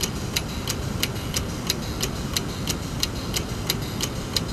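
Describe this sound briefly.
Mechanical clock movement ticking.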